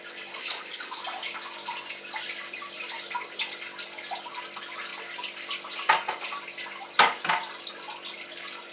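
Blackberry wine must draining through a straining bag and colander into a plastic fermentation bucket: a faint steady trickle with small drips. Three sharp knocks come about six to seven and a half seconds in as the emptied plastic bucket is handled.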